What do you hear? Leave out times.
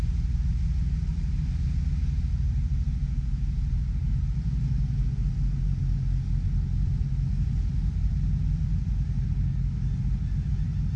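A ferry boat's engine running under way: a steady low rumble that holds an even level throughout.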